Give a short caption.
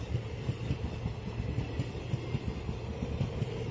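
ICF passenger coaches rolling past close by: a steady loud rumble and rattle of steel wheels on the rails.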